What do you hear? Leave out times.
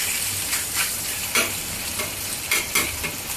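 Chicken pieces sizzling in a little hot oil in a cast iron wok, browning, while a metal wok spatula stirs them, its strokes giving irregular short scrapes and taps against the wok over a steady hiss.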